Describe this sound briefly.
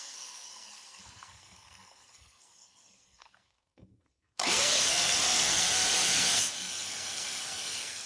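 Handheld electric drill boring holes into a wall for wall plugs.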